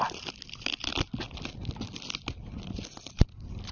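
A cardboard box used as a temporary pigeon carrier being torn and crumpled open by hand: irregular crackles and crunches, with one sharp snap about three and a half seconds in.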